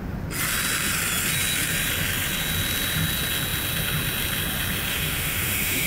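Cordless ratcheting cable cutter running as its jaws close through a 15 kV concentric neutral cable. A steady motor whine starts about half a second in and carries on until near the end.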